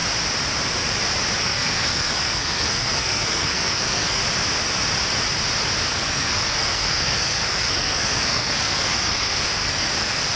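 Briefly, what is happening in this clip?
Steady rush of wind over a camera mounted under the wing of a Van's RV-10 in flight, an even noise with a strong high hiss and no clear engine note standing out.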